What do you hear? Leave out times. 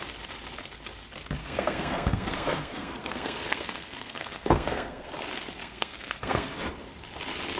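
Gloved hands crushing and crumbling chunks of orange reformed gym chalk into powder: continuous irregular soft crunching and crackling, with a few sharper crunches as larger pieces break.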